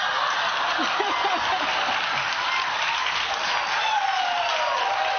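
A studio audience laughing and applauding, a steady wash of clapping with laughter through it.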